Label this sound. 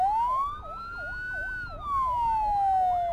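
siren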